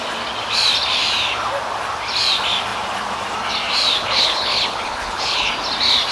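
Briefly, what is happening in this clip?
Many small birds chirping and twittering over a steady rush of falling water. Late on, the whole sound dips briefly to almost nothing and comes back.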